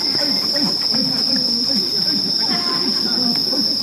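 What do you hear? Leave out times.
Night insects singing in a steady, unbroken high-pitched chorus.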